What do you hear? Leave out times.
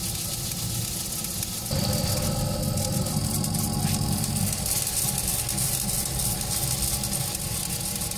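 Wood lathe running steadily while a paper towel rubs against the spinning pussy willow workpiece to apply finish. The sound changes abruptly a few times.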